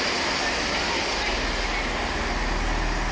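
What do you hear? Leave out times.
British Rail Class 158 diesel multiple unit running into the station alongside the platform.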